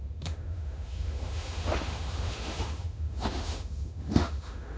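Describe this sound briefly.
Soft rustling and a few light knocks as a pillow and bed linen are handled, over a steady low room hum.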